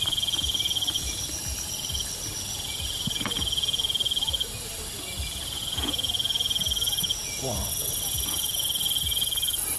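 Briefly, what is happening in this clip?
Outdoor insect chorus.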